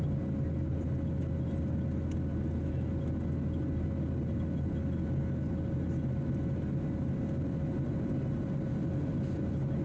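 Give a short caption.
Boeing 737 cabin noise during the climb after takeoff: a steady, loud deep rumble from the jet engines and rushing air, with a constant hum on top.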